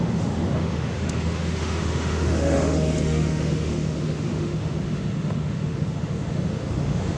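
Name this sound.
engine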